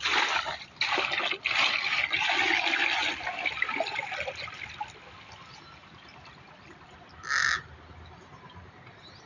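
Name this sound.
pouring water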